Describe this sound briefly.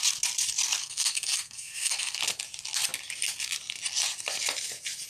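A sheet of white paper rustling and crinkling as it is folded by hand and its corners tucked under, with many short, irregular crackles.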